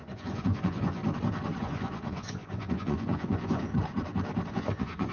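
Scratch-off lottery ticket being scratched, a fast, steady run of short scraping strokes.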